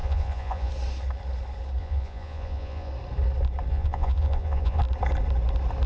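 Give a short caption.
Steady low rumble of wind and jolting on a moving camera's microphone, with a constant hum above it.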